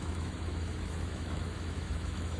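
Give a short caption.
A steady low hum, with scattered light clicks and rattles from the upturned e-bike's crank, chain and gears being turned and worked by hand.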